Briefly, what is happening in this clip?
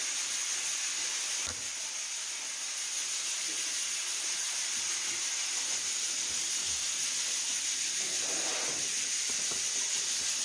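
Homemade vertical auger grain mixer running loaded with barley, driven through a belt by a 2.2 kW three-phase motor.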